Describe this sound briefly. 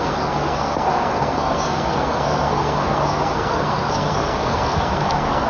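Outdoor background noise with a steady low rumble and scattered short, high bird chirps.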